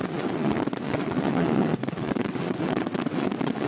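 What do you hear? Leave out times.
Fireworks display at full intensity.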